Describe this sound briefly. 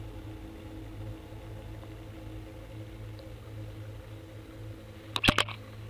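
Muffled steady low hum with a few faint steady tones, heard through the waterproof housing of an underwater camera.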